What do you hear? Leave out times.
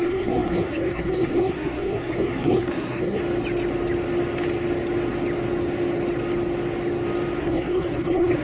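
Northern cardinal nestlings begging at the nest.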